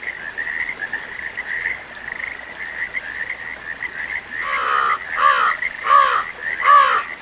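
A steady high chirping in the background, then from about halfway a crow cawing: six loud, raspy caws, a bit more than one a second.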